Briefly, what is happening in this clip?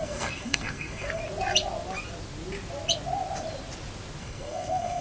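Birds calling.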